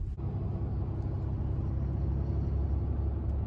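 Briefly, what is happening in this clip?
Pickup truck driving.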